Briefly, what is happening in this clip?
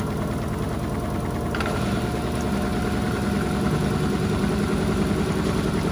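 LG DirectDrive front-loading washing machine turning its drum, loaded with a heavy, water-soaked carpet: a steady mechanical hum with faint motor whine that drifts slowly in pitch.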